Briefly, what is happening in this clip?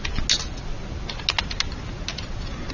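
A computer keyboard being typed on slowly: faint, scattered keystrokes with irregular gaps, about a dozen in all, a few louder than the rest.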